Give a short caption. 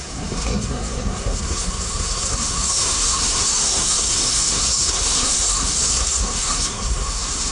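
Homemade gas burner fed liquid propane, burning as a long yellow jet of flame with a loud, steady rushing hiss.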